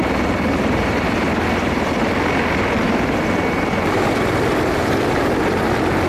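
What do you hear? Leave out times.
CH-53E Super Stallion heavy helicopter running, a loud, steady rotor and turbine noise that changes character abruptly several times.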